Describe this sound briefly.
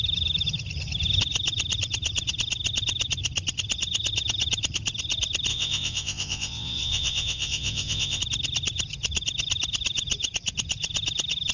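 Katydid (walang kecek) stridulating.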